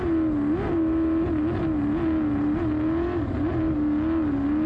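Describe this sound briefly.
Racing jet boat's engine running hard, heard from the cockpit.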